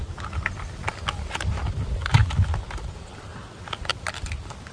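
Blue plastic Takara Tomy toy train track pieces clicking and tapping against each other as they are handled in grass and weeds, a string of light, irregular clicks with some rustling of leaves.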